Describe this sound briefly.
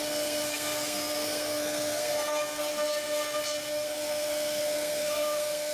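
CNC router spindle running.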